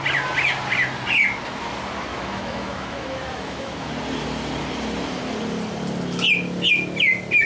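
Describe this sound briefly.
Caged green leafbird (cucak hijau) calling in short, falling chirps.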